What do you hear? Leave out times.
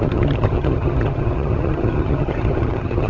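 Steady, loud vehicle noise: a car's engine and road rumble, unchanging throughout.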